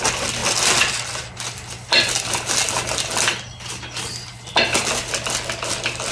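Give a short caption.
A hand brayer rolled back and forth over decoupage paper through a sheet of plastic film on a wooden board: soft rolling and rustling, broken by half a dozen sharp clicks.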